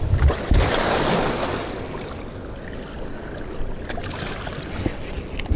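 Rushing river water that swells into louder splashing about half a second in, with a low knock near the start and a few faint clicks later.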